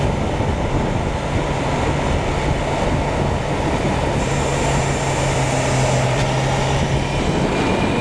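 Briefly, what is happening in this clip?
Suzuki Bandit 600's inline-four engine under way, heard through heavy wind and road noise.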